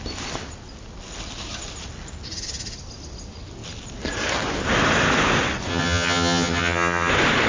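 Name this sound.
blowing breath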